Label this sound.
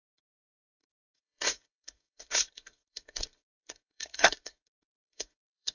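foil wrapper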